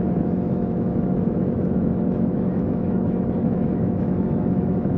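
Kawasaki KLR 650's single-cylinder four-stroke engine running at a steady cruise, its pitch holding even, under a constant rush of wind and road noise.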